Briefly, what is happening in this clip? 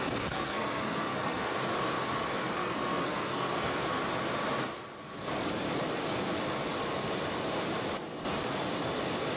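Steam-driven turbo blowers running in a steel mill's blower house.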